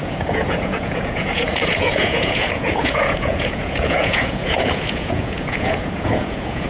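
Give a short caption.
Two dogs, a Boxer and a Groenendael Belgian Shepherd, panting as they play over a ball, with many short taps and scuffs of their feet on concrete.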